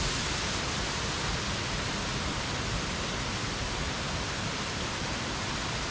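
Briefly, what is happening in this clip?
Waterfall cascading down rock slabs, a loud, steady rush of white water.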